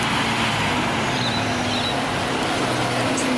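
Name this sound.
bus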